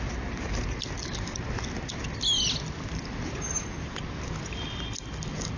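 Outdoor walking ambience: a low rumble of wind and handling on the microphone, scattered short clicks of footsteps, and a few bird chirps, one a quick zigzag call about two seconds in.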